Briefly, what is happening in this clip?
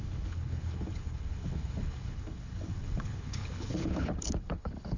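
Wind rumbling low and steady on the microphone, with water against a kayak.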